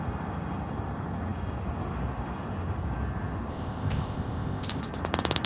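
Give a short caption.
Steady hum of distant road traffic.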